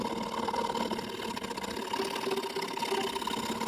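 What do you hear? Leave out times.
Belt grinder running as an aluminium weld buildup on a brake lever is ground against the belt: a steady hiss with a held tone.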